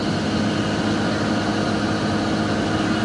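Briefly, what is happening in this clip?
Diesel engine of a JCB tracked excavator running steadily as the machine is driven off a lowbed trailer, its pitch shifting a little now and then.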